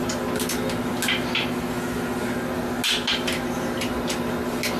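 Sharp metallic clicks and clinks, about half a dozen, the loudest a quick pair about three seconds in, from a torque wrench and socket as the connecting-rod cap bolts of a 440 Mopar big-block are torqued. A steady low hum runs underneath.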